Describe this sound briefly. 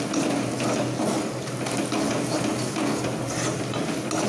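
Metal spatula stirring and scraping frying onion-and-spice masala around an aluminium kadai, with irregular scrapes and clicks of metal against the pan.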